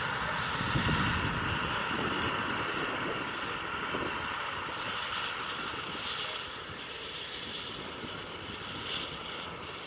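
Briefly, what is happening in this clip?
Radio-controlled scale model helicopter hovering low, its motor and rotor making a steady high-pitched whine that grows gradually quieter.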